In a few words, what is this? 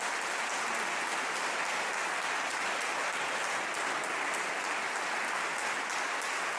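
applause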